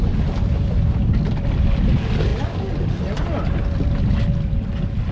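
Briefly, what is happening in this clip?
Wind buffeting the microphone on a small boat at sea, with water against the hull, in a steady rumble, and a faint steady hum throughout.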